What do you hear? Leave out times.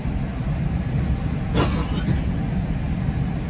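GO Transit commuter train running along the track: a steady low rumble.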